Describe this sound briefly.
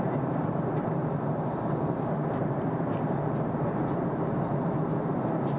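Steady cabin noise inside an Airbus A340-300 in descent: the even rush of airflow over the fuselage and the drone of its four CFM56 turbofan engines, with a low hum underneath and a few faint clicks.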